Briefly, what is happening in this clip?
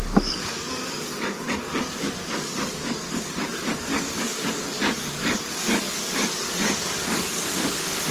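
Honey bees buzzing steadily around an open Langstroth hive.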